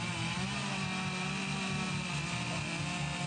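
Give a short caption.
A Stihl two-stroke chainsaw engine running throughout.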